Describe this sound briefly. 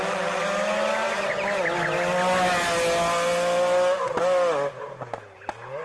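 MG Metro 6R4 Group B rally car's 3.0-litre V6 engine driven hard, its pitch climbing steeply through the gears and dropping sharply on the overrun and downshifts, over and over.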